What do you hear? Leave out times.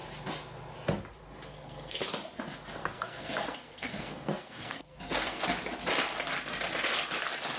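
Clear zip-lock plastic bags crinkling and rustling as they are handled and opened, with irregular sharp crackles throughout.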